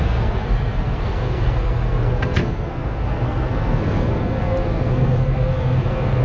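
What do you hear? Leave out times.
Commercial microwave oven running with a steady hum over a low rumble of street traffic.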